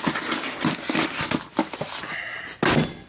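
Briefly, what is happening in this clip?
Clicks and knocks of small metal pieces and hand tools being handled on a jeweler's workbench.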